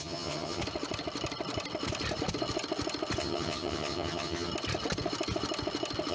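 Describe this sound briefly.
Fairbanks-Morse Z 'headless' stationary engine running with a steady, rapid, even clatter.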